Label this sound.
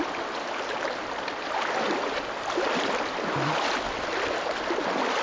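stream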